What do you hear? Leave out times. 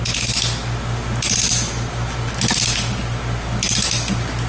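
Hand socket ratchet clicking in about nine short bursts with pauses between, as the cap bolts of a connecting rod are run down onto a VW crankshaft journal. A steady low hum runs underneath.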